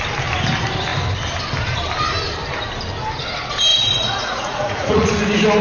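Basketball game sound in an arena: a ball bouncing on the hardwood over crowd noise. About three and a half seconds in comes a short, high referee's whistle blast that stops play. Near the end a low tone holds for about a second.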